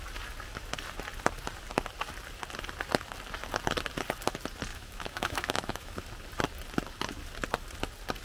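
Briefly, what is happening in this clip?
Raindrops tapping on an umbrella overhead.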